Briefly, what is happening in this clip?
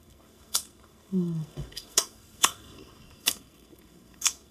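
Close-miked wet chewing of sauce-covered chicken and corn.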